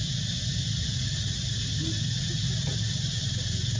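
Steady high-pitched insect chorus that does not vary, over a low background rumble.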